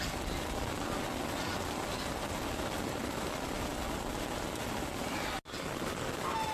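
Heavy rain falling steadily on a paved courtyard and garden plants, with a momentary dropout about five and a half seconds in.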